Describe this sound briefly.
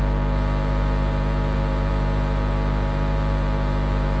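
Steady electrical mains hum with hiss, an unchanging buzz of many tones.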